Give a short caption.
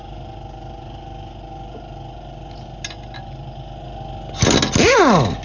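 Pneumatic impact wrench undoing clutch pressure plate bolts.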